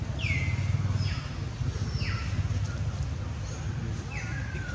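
Bird calls: about four short falling whistles, spread over the few seconds, over a steady low rumble.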